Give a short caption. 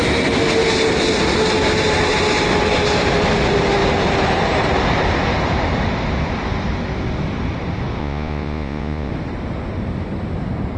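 Boeing 777-300ER twin-jet on final approach.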